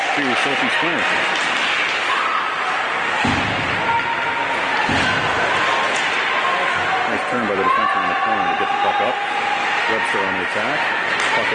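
Ice hockey rink during play: voices calling out over steady arena noise, with two low thuds about three and a half and five seconds in.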